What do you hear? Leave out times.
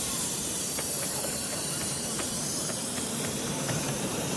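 Miniature replica Bulleid Merchant Navy Pacific steam locomotive passing, with steam hissing loudly around its cylinders and chimney.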